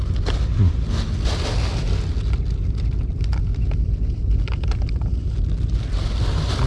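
Plastic bag and bait packet crinkling and rustling in handling, with scattered short crackles and one louder thump about a second in. Wind rumbles steadily on the microphone underneath.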